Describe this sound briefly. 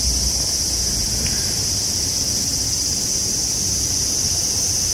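Steady, high-pitched chorus of summer insects, with a faint low rumble underneath.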